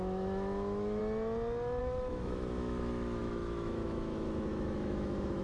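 Sportbike engine pulling under acceleration, its pitch climbing for about two and a half seconds, then dropping at an upshift and running steadier in the higher gear. A steady rush of wind noise lies underneath.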